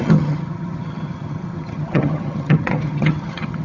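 Steel taper tool holders and a drill chuck knocking and clinking against each other as they are handled and fitted together. There are a handful of sharp metal clicks, the loudest about two seconds in and again a little later.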